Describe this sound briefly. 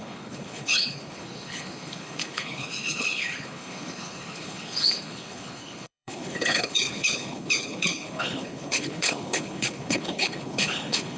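Birds chirping in short scattered calls.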